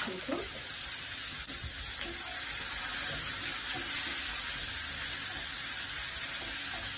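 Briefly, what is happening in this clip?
Sliced mushrooms sizzling steadily as they fry in oil in a nonstick pan, stirred now and then with a wooden spatula.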